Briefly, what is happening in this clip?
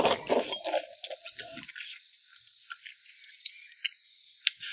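A person eating: chewing, with many small clicks and clinks of tableware, over a steady high hiss.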